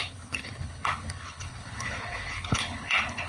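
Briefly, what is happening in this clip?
Scattered sharp clicks and light handling noise as fingers pick open a small cosmetics package, about five clicks at irregular intervals.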